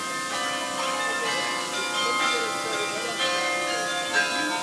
University of California, Berkeley, Berkeley, CA - Campanille chimes
Noone Berkeley time.
Berkeley, CA, USA, 7 August, 12:00